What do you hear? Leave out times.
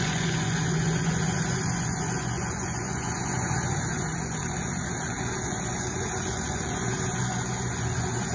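Pressure washer running steadily: a constant engine hum under the hiss of water jets from a flat surface cleaner passing over wet limestone paving.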